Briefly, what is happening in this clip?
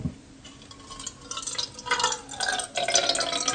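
Water-based algae growth medium poured from a wide-mouth glass mason jar into the narrow neck of a small bottle.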